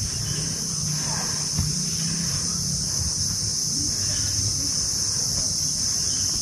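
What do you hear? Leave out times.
Insects in tropical hill forest, keeping up a continuous high-pitched chirring.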